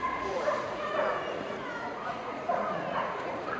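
A dog whining and yipping, over people talking.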